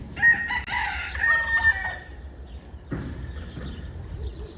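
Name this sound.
rooster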